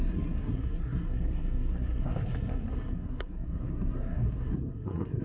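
Wind buffeting the microphone at an open car window, a heavy low rumble that drops away about four and a half seconds in.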